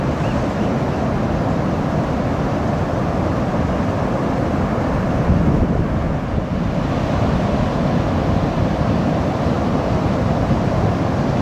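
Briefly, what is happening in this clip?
Ocean surf: a steady rush of big waves breaking, with wind rumbling on the microphone.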